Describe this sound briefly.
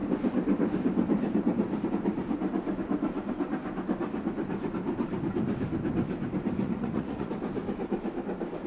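Steam-hauled passenger coaches rolling past, wheels clicking over rail joints, fading away.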